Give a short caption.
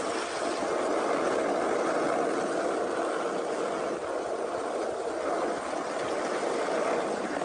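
Skateboard wheels rolling on street asphalt: a steady, loud rumble with a few faint clacks, heard from a rider's board on the move.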